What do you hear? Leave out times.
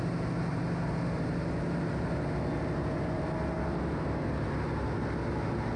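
Diesel engines and generators running in a cargo ship's engine room: a loud, steady machinery din with a low engine hum, echoing in the enclosed steel space.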